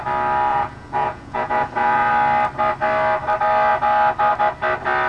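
A vehicle horn honking in an irregular string of blasts, some brief and some held for half a second or more.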